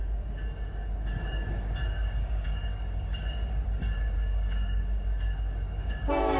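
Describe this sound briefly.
Approaching freight train led by an EMD SD70ACe diesel locomotive: a steady low engine and rail rumble.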